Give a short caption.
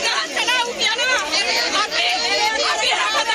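A crowd of people talking and shouting over one another, with a woman shouting close by.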